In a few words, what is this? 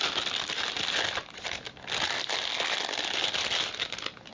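plastic bag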